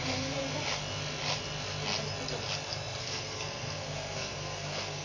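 Electric hair clippers buzzing steadily as they cut hair close to the scalp, with brief clicks now and then.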